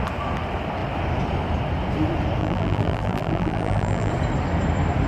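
Crowd of spectators in a large hall talking among themselves: a steady din of many voices with no single voice standing out.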